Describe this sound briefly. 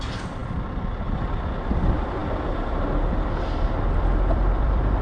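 Scania R580 truck's V8 diesel engine running as the truck drives, with a few scattered clicks.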